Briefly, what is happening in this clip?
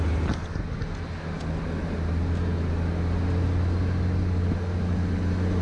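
Toyota 80 Series LandCruiser's engine running steadily as it drives a rough dirt track, with tyre and road noise, heard from a camera on the outside of the vehicle.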